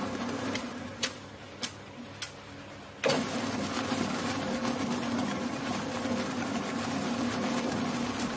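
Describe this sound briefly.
Anvil commercial planetary mixer with a wire whisk running steadily.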